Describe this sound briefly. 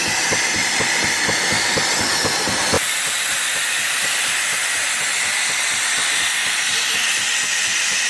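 Stationary steam engine running under steam, with a steady, loud hiss of escaping steam.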